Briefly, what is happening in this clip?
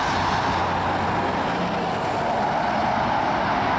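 Jet airliner engines, heard across several spliced clips of aircraft on approach and climbing out.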